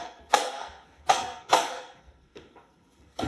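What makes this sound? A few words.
table tennis ball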